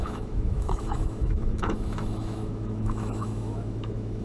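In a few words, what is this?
fish splashing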